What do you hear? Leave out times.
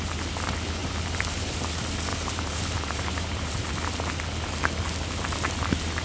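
Water with cherry branches simmering in a large enamel pot, a faint bubbling with scattered small pops as it makes a cherry-bark dye bath.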